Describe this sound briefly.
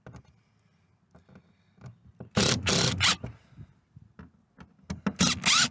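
Cordless drill/driver backing screws out of speaker rims in a fibreglass boat panel: about five short bursts of whirring, each broken into a few quick pulses, with quiet between them.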